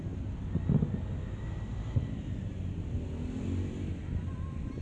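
Aerial fireworks going off: three sharp booms in the first two seconds or so, over a steady low rumble.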